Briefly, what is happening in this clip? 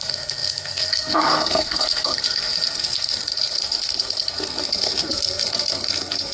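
Underwater ambience picked up by a camera mounted on a speargun.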